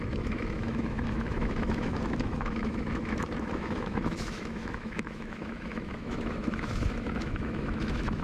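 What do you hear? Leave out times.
Canyon Torque:ON electric mountain bike riding down a dirt forest trail: tyres rolling over earth and leaves, with frequent clicks and rattles from the bike.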